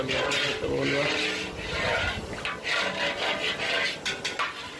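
Repeated rasping, scraping strokes of a metal ladle in a large iron wok, over a steady hiss from gas burners under the woks. Voices are heard in about the first second.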